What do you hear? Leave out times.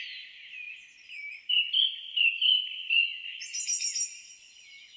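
Several songbirds singing at once without a break: high chirps, rapid trills and downward-sliding whistled phrases overlapping one another.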